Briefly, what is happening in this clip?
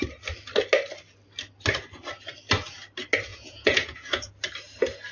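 A spatula scraping and knocking against the inside of a food-processor bowl, emptying chopped vegetables into a glass bowl.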